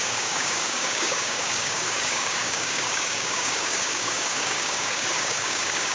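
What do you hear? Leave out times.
Shallow rocky forest stream flowing steadily over stones, a constant even wash of water sound.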